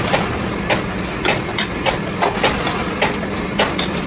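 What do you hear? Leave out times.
Metal clicks and knocks at irregular intervals as the jaws of a four-jaw lathe chuck are adjusted with a chuck key, over a steady low machine hum.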